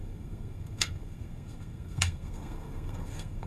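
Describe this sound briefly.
Small metal clicks and taps of a screwdriver bit and tiny screws being worked into a folding knife's handle scales.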